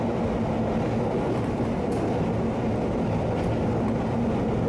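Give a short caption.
Shintetsu electric train climbing a steep grade, heard from inside the car: steady running noise of wheels on rail under a held whine from the traction motors, working hard on the climb.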